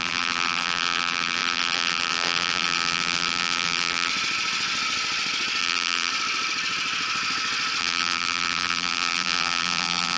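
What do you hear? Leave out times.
Skiper walk-behind tractor's single-cylinder four-stroke petrol engine running steadily, warming up just after a recoil cold start with the choke closed.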